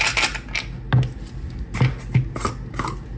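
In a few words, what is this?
glass jar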